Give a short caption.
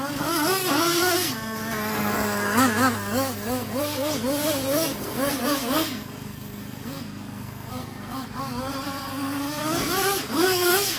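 Traxxas Nitro Slash RC truck's small nitro engine buzzing while it drives during engine break-in. Its pitch rises and falls again and again with the throttle.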